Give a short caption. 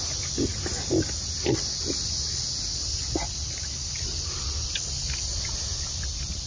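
Several young pigs grunting and snuffling.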